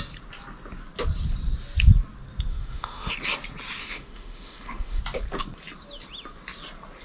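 A few dull low thumps, loudest about two seconds in, and scattered light clicks and knocks, over a steady high chirring of insects.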